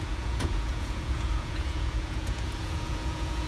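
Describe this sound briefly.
Steady low background rumble with a faint steady hum and a few light clicks.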